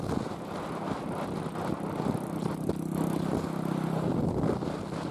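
Wind rushing over the microphone of a moving motorcycle, with the engine running underneath. A steady engine drone stands out for a couple of seconds in the middle.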